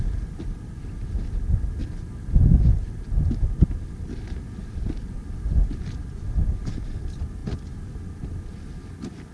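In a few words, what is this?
wind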